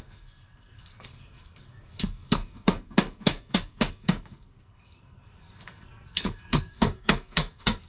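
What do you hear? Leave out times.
A claw hammer driving nails into a house wall: five quick runs of about six to eight sharp blows each.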